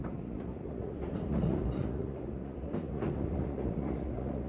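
Izuhakone Railway 1100 series (ex-Seibu 701 series) electric train heard from its cab while running, a steady low running noise under short, irregular clicks from the wheels on the track.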